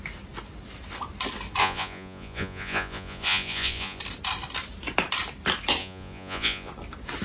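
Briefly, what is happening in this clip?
Scattered short, crisp clicks and crinkles from cats on a tile floor, the kittens scuffling over crumpled tissue paper next to an adult cat at its food bowl.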